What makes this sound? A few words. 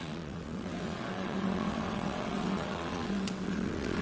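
vehicle engine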